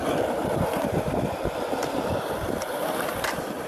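Skateboard wheels rolling over smooth concrete: a steady rumble, with a few sharp clicks.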